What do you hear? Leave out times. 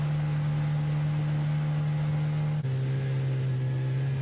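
Motorboat engine running steadily at speed.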